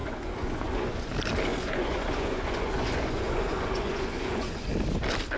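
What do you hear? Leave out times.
Mountain bike riding down a rough trail: tyres rolling over dirt and rock with frequent knocks and rattles from the bike, and wind buffeting the microphone.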